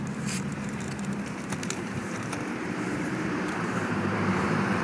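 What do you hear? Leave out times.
Street traffic hum from the road beside the park.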